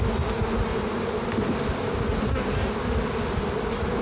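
Honey bees buzzing in a steady hum over an open hive. A few faint knocks come from the hive tool and wooden frames as a frame is pried loose and lifted out.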